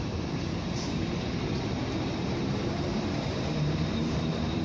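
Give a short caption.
A passenger train rolling slowly past along a station platform.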